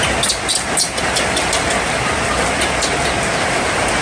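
Steady hiss of rain falling. About half a second in, a quick run of sharp, high clicks lasts just over a second, with a few fainter clicks later.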